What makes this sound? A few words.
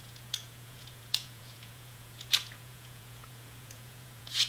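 paper handling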